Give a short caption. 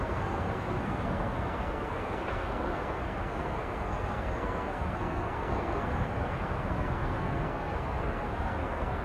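Steady rumble of vehicle noise, holding one level throughout.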